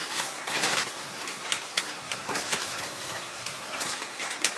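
Plastic bags rustling and crinkling as hands rummage in them, with many short sharp crackles.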